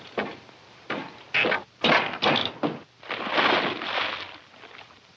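A run of knocks and thumps on a wooden cabin door, then a longer, noisier crash about three and a half seconds in as a thrown object hits the door and scatters debris.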